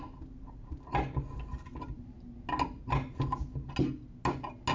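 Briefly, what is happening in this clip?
Steel wrenches clinking and knocking against a metal probe fitting as it is loosened: many irregular sharp metallic clicks.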